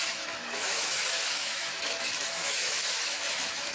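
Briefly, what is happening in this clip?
Shark Navigator upright vacuum running, its motor giving a steady whine under a loud rush of air, with a crackling crunch of confetti, sequins and grit being sucked up off carpet.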